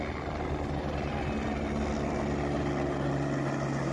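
Light single-engine helicopter flying low overhead, its main rotor and engine giving a steady drone that grows a little louder as it approaches.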